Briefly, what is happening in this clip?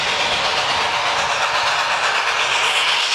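Durango and Silverton narrow-gauge train rolling past.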